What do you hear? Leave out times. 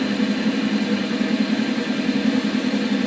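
CoreXY 3D printer running a print.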